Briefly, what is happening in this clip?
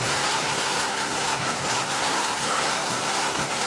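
Oranges rolling on the roller conveyor of a Giro PD2 fruit-packing machine as it runs. It makes a loud, steady, dense clatter of many small clicks, with a faint hum underneath.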